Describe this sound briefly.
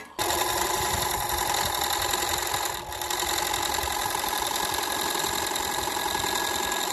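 Wood lathe running while a hand-held turning tool cuts into a spinning wooden bowl blank.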